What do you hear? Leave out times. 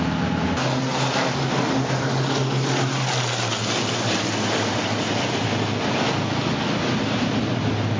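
Racing trucks' big turbodiesel engines running and revving close by, in several clips joined together. The engine note changes abruptly a few times and drops in pitch now and then as a truck pulls away or eases off.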